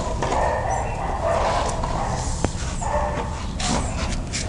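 A dog barking on and off.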